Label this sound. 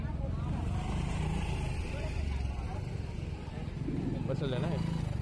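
voices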